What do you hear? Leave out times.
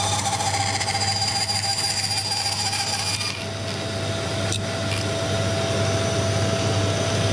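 A bench bandsaw running steadily, its blade cutting a curve through a wooden board with a constant hum and a thin whine.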